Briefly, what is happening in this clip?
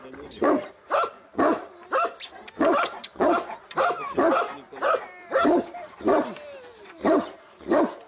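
Romanian Raven Shepherd Dogs (ciobănesc corb), large black dogs, barking over and over.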